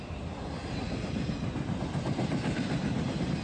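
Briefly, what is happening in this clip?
Union Pacific freight train passing close by. The horn cuts off in the first moment and the diesel locomotives rumble past.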